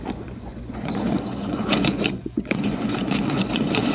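Wooden toy Amtrak passenger train rolling along wooden toy track, a rattling run that grows louder from about a second in, with several sharp clicks along the way.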